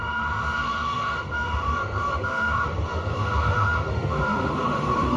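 Vintage New York subway train sounding its horn as it approaches, a chord of several notes held in long blasts with brief breaks, over the rumble of the train.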